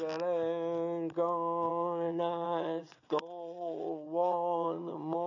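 A man singing a wordless "na na na" chant-style tune in long, held notes. There is a sharp knock about halfway through.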